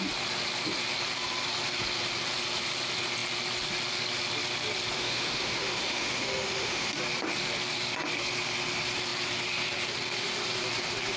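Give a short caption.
Chicken pieces sizzling steadily as they fry in an aluminium wok. A metal ladle stirs them, knocking and scraping against the pan now and then.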